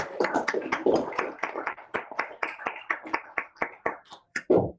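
Small audience applauding, a dense patter of hand claps that thins out to a few scattered single claps and stops near the end.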